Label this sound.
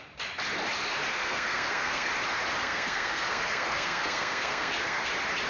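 applause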